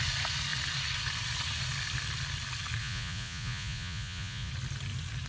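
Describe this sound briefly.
Deer steak sizzling in hot oil in a frying pan on a wood stove.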